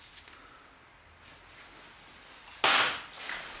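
Near quiet, then about three seconds in a single sharp metallic clatter with a short ringing tail, as metal workshop parts or tools are handled at the brake.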